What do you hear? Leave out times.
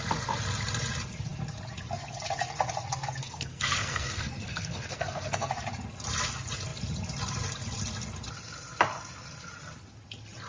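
Tap water running and splashing into a sink while dishes are washed by hand, with a few sharp clinks of dishes.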